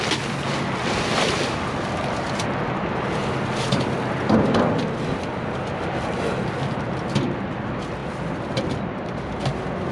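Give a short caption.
Plastic trash bags rustling and crinkling as they are moved about, with scattered sharp crackles and knocks, over a steady background hum.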